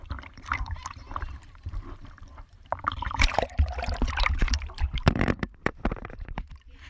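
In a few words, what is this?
water splashing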